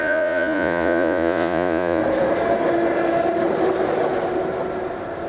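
Historic Hamburg S-Bahn ET 471 electric train passing close beneath, its motors whining steadily over wheel and track rumble. The sound fades a little near the end as the train draws away.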